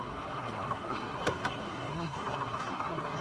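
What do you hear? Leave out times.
Steady background din of a busy exhibition hall, with an OO gauge model train rolling past on the layout.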